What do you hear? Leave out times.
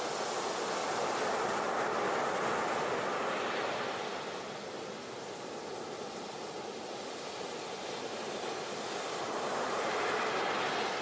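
Ocean surf washing up onto a beach: a steady rush of breaking water that swells and eases as each wave comes in and draws back, several times over.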